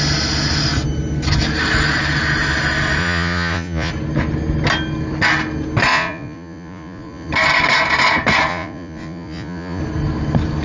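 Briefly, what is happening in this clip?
Hydraulic rail weld trimmer working over a freshly poured thermite weld.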